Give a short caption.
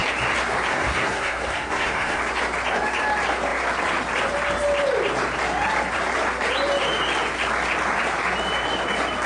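Audience applauding at the curtain call, with a few voices calling out over the clapping.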